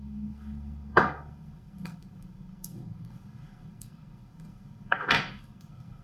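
Lipstick tubes being handled: a few faint clicks, with two brief louder sounds, one about a second in and one near the end, over a low steady room hum.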